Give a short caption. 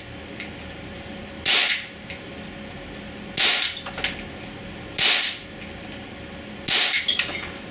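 Jericho 941 (Swiss Arms 941) CO2 BB pistol firing 4.5 mm steel BBs through a chronograph.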